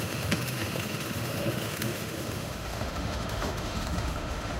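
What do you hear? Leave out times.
A pot of radish and dried fish simmering with a steady low sizzle.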